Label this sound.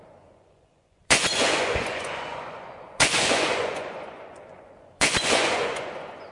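rifle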